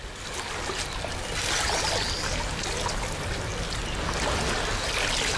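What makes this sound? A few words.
river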